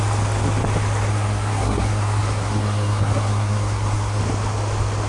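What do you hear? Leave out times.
Lake ferry's engine giving a steady low drone, with water rushing in the churned wake as the boat pulls out of port.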